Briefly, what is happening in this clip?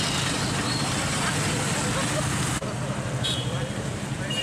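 Motorcycle engines running at low speed with a steady low hum, mixed with crowd voices and street noise.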